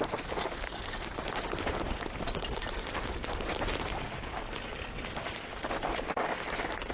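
Downhill mountain bike clattering and rattling over a rocky trail, heard from a camera mounted on the bike: a constant stream of rapid clicks and knocks from tyres, chain and frame over a steady rushing noise, with a sudden brief dropout about six seconds in.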